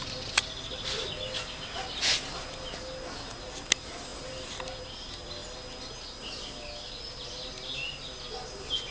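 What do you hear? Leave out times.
Outdoor ambience with small birds chirping on and off over a steady low hum.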